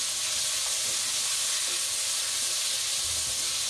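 Onion-tomato masala sizzling steadily in hot oil in a karahi, with a little water just added to it.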